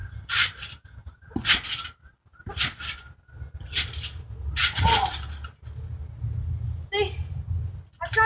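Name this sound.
trampoline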